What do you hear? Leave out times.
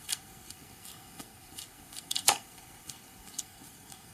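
Microfiber cloth rubbing and dabbing over a stencil on a foil-tape tag: faint scattered scratchy clicks.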